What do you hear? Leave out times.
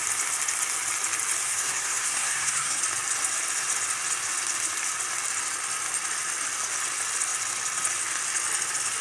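Chopped green beans, freshly washed and still wet, frying in olive oil with onions and tomatoes: a steady sizzle with an occasional light click.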